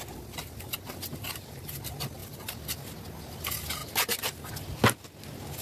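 Scattered scrapes and taps of a trowel and hand working wet cement mortar onto a sculpture, with one sharper knock about four and a half seconds in, over a steady low hum.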